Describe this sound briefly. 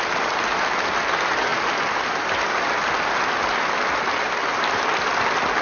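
Audience applauding.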